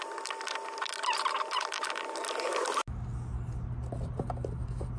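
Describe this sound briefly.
Clicks and scrapes of hard plastic being worked.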